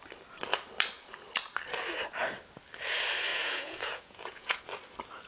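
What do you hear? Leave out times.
Eating fried chicken wings: biting, pulling meat off the bone and chewing, heard as a steady run of short sharp clicks, smacks and brief crackly bursts.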